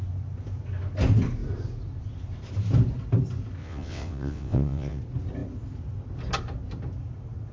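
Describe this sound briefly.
Old Ford truck engine being started with freshly fitted points, cap and rotor.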